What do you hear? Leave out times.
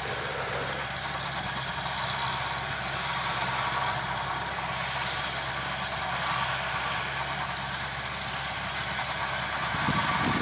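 Landini tractor's Perkins 4.1-litre four-cylinder diesel engine running steadily while it tills dry ground.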